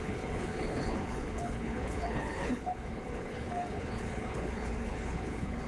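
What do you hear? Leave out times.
Taiwan Railway EMU400 electric multiple unit running, heard from inside the car: a steady rumble of wheels on rail with scattered clicks over rail joints and brief wheel squeals.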